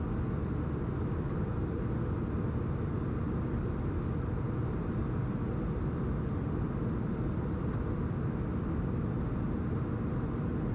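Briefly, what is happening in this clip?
Airbus A320 cabin noise in flight: jet engines and airflow as a steady, deep, even rumble, with a faint steady hum.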